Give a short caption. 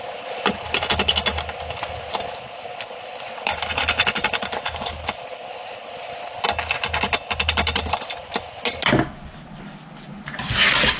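Small screws being driven into a sheet-metal PC power supply case with a hand screwdriver: irregular light clicking and scraping, with a few sharper knocks as the metal case and the screwdriver are handled.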